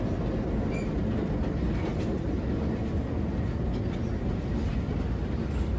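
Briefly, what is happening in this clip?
Open-sided wagon of a narrow-gauge tourist train running along the track, with a steady rumble of wheels on rails and scattered clicks.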